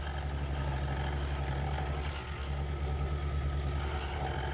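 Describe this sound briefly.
Woodstar SD16 scroll saw running, its reciprocating blade cutting through a wooden board with a steady low hum and buzz that dips briefly now and then as the cut turns.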